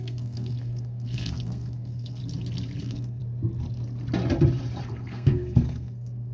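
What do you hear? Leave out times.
Water running from a tap into a sink with a steady low hum.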